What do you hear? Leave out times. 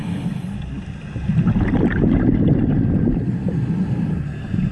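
Scuba diver breathing through a regulator underwater.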